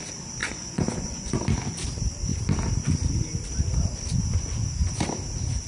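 Crickets calling in a steady high trill, with scattered sharp thuds, the loudest about two seconds in, and a stretch of low scuffing taps from about one to five seconds in.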